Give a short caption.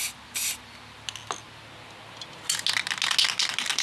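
Aerosol spray-paint can hissing in short bursts.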